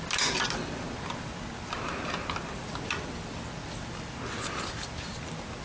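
Wrench and screwdriver on a Honda Sabre V4 valve adjuster locknut and screw, while the locknut is snugged with the screw held still to set valve clearance: one sharp metal click about half a second in, a fainter click about three seconds in, and soft handling noise between.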